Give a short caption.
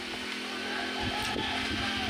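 Fingers mixing rice on a steel plate, heard as faint scattered clicks and scrapes of metal.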